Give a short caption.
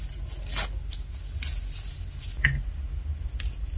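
Hands handling small doll dresses and toy plastic hangers: fabric rustling, with many light plastic clicks as the hangers are fitted and hooked onto a toy clothes rack.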